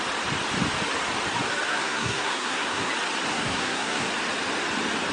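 Fountain water splashing steadily: curtains of water falling from a sculpture and small jets spouting into a shallow basin, a continuous rush with no breaks.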